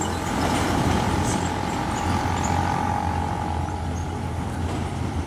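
Heavy Hino diesel trucks carrying excavators driving slowly past, with a steady low engine drone and a thin whine that fades about three and a half seconds in.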